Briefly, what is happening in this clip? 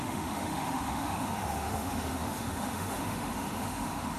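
Steady sizzling hiss from a large flat griddle where boiled eggs, oil and green chilli masala fry and steam after liquid is poured on.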